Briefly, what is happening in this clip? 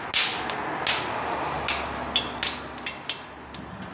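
Cooking oil heating in a stainless-steel wok.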